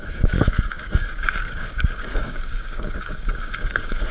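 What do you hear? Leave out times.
Mountain bike riding fast down a rough, rocky gravel trail: steady tyre and drivetrain noise with a high buzz, rattles and knocks as the wheels hit rocks.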